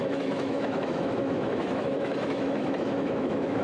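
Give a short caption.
Freight cars of a Canadian National mixed freight rolling steadily past: a continuous loud rumble and clatter of steel wheels on rail, with a faint steady tone running underneath.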